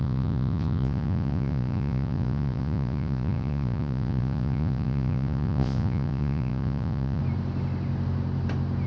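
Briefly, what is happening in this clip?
Parked delivery truck running, a steady low mechanical drone.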